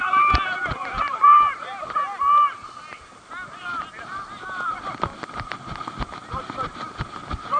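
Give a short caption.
A flock of geese honking, many short calls overlapping throughout, with scattered knocks and thuds close to the microphone.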